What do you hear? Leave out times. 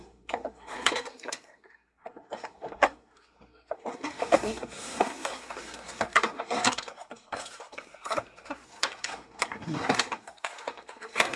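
Plastic and metal parts of a Cricut cutting machine clicking, knocking and rattling as it is taken apart by hand.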